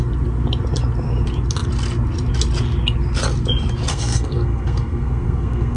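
Close mouth sounds of chewing carne asada tacos, scattered short clicks and rustles as tortillas are picked up from the foil wrapping, over a steady low hum.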